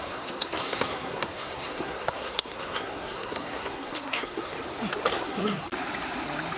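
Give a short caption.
Shallow stream running over rocks, a steady rushing and trickling, with scattered sharp clicks and knocks.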